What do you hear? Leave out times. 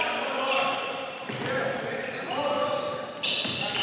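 A basketball being dribbled and bouncing on a hardwood gym floor during play, with players' voices, echoing in a large gymnasium.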